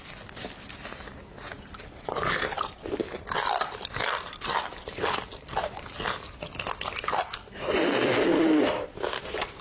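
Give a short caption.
Close-miked eating sounds: a spoon scraping braised beef bone marrow out of the bone and the marrow being chewed, as irregular clicks and short bursts.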